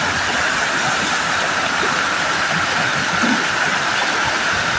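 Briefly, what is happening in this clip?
Steady rushing of flowing river water, an even hiss that holds at one level throughout.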